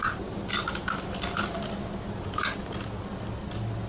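Scattered keystrokes on a computer keyboard, about seven separate clicks. The loudest comes just after the start and another loud one comes past halfway.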